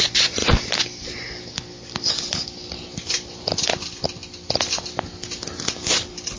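Irregular small clicks and taps of metal RC monster truck chassis parts being handled and fitted by hand, with the sharpest click about half a second in.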